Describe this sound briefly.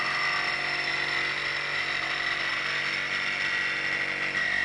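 Ridgid 18-volt cordless one-handed reciprocating saw cutting through a thick-walled steel fence-post pipe, about an eighth of an inch thick. The motor runs under load with the blade sawing steadily through the metal. The sound drops a little quieter late on.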